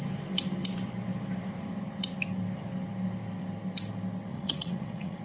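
Computer mouse buttons clicking a handful of times, some clicks in quick pairs, over a steady low hum.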